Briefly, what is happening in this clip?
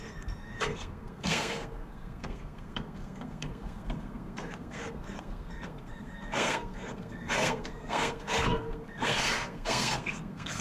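Cordless drill with a 1/2-inch bit boring a bolt hole into the dock for the kayak launch's mounting bracket. It runs in stops and starts.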